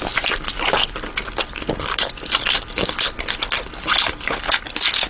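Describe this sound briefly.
Close-miked chewing and crunching of a glazed sausage-and-rice-cake skewer (sotteok), with many quick wet clicks and crunches of the bites.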